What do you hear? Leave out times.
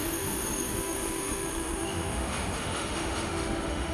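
Thalys high-speed train rolling slowly on curved station track, its wheels squealing.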